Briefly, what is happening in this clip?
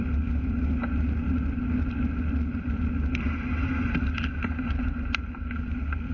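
Cyclocross bike ridden hard over grass and a muddy track: a steady, loud rumble of wind and tyre noise on the microphone, with many sharp rattles and knocks as the bike jolts over bumps.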